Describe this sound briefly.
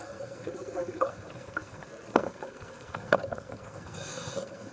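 Underwater sound of a scuba dive heard through a camera housing.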